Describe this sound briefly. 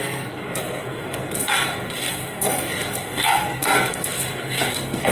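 Whole spices and chana dal frying in a little oil in a pan.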